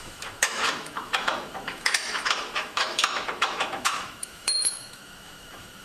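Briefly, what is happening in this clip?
Short metallic clinks and knocks as a steel lower A-frame (control arm) with frictionless bushings is worked by hand out of the chassis frame mounts.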